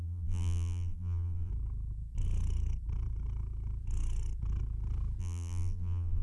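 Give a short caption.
Domestic cat purring close to the microphone: a steady low rumble.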